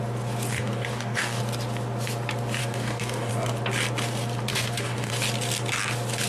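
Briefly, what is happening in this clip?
Slotted spatula scraping and prying around the inside of a thin aluminium foil pie pan to free a baked pizza, the foil crinkling and crackling in quick, irregular scrapes, over a steady low hum.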